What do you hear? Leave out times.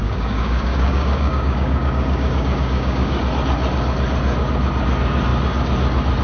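Diesel locomotive rolling slowly past at close range.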